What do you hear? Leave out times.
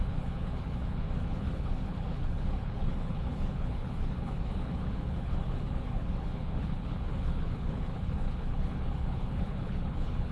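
Two Niigata DMF13HS diesel engines of a KiHa 54 railcar idling while the railcar stands still, heard from inside the passenger cabin as a steady low hum.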